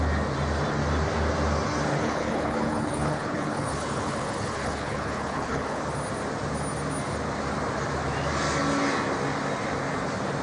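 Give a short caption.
Steady road-vehicle noise: a low engine rumble under a hiss of road noise.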